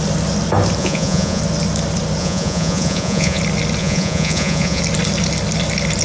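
Spring-roll-wrapped cheese sticks shallow-frying in oil in a pan: a steady sizzle with scattered small crackles over a steady low hum, and one sharp pop just under a second in.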